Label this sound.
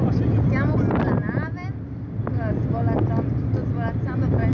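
ferry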